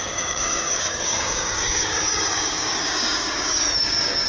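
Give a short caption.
Electric ducted fan of a radio-controlled L-39 model jet whining in flight: a steady high tone with lower tones beneath it that slowly fall in pitch.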